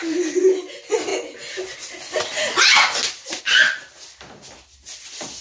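People laughing and shrieking in bursts, loudest at the start and again about three seconds in.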